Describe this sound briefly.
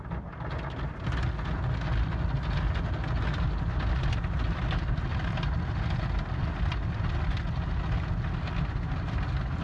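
Belanger in-bay car wash heard from inside the car: a steady hiss of water spraying onto the windshield and body.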